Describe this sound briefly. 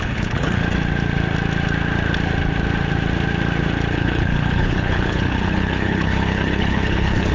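Go-kart engine running hard from on board the kart.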